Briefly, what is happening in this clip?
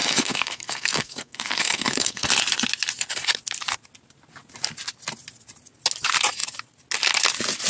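Thin clear plastic packaging bags crinkling and rustling as hands handle them and slip small items inside, in bursts with a few brief pauses.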